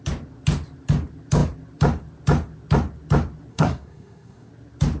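Marker used as a ramming rod being struck from above by the other hand, tamping black powder down into a paper firecracker tube: about nine even knocks roughly two a second, a short pause, then two more.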